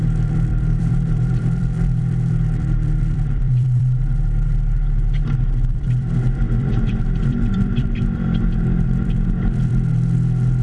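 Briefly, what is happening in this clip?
Polaris RZR XP 1000 side-by-side's parallel-twin engine running under way, heard from inside the open cab.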